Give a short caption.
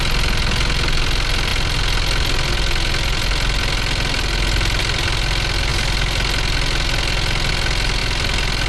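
Hino Liesse bus's J05D four-cylinder diesel engine idling steadily.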